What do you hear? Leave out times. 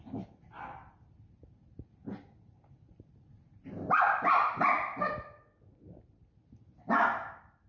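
Five-month-old Shih Tzu puppy barking: short barks, some single and some in quick runs of two to four.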